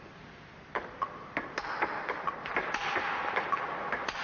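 Multi-ball table tennis practice: celluloid balls fed by the coach bounce on the table and are struck by a student's backhand. A rapid run of sharp clicks, about three or four a second, starts about half a second in.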